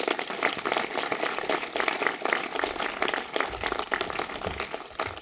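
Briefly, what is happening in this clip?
Audience applauding.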